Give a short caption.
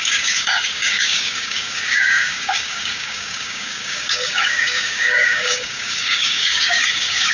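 Eggs sizzling in oil in a nonstick pan as a wooden spatula stirs and scrambles them, scraping across the pan with sharp knocks against it now and then.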